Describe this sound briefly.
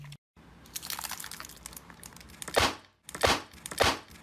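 Hands squeezing and poking slime, making a run of sharp clicks and pops.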